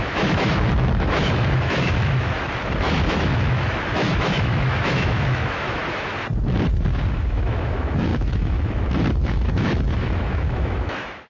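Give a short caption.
Artillery barrage: shell bursts and gunfire follow one another densely, with a deep rumble underneath.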